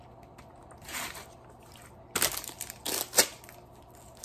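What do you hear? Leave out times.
Crinkly plastic snack bag being picked up and handled.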